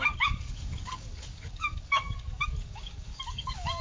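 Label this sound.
puppies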